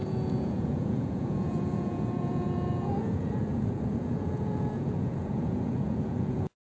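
Steady low rumble of a car driving along the road, from the engine and tyres; it cuts off suddenly about six seconds in.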